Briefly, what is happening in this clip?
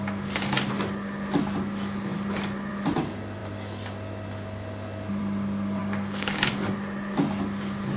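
Morso EH electro-hydraulic mitre guillotine at work.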